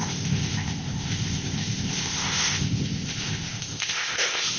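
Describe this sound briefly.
Bubble wrap and cardboard rustling and crinkling as a wrapped part is pulled out of its box, over a steady low rumble.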